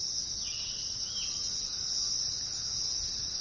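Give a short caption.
Dense, unbroken high-pitched chorus of insects.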